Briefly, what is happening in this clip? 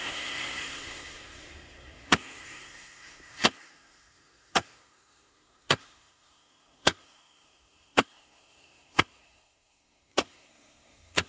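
Lesli 10-shot Roman candle.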